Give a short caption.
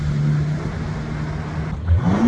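Jet ski engine running with a steady drone.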